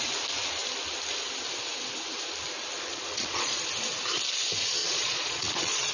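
Chopped onions sizzling steadily as they fry in oil in a pan. About halfway through, a steel spoon starts stirring them, scraping and clicking against the pan.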